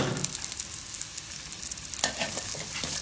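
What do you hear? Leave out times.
Garlic and onion sizzling in hot soybean oil in a steel wok, with a spatula scraping and clicking against the metal as it stirs.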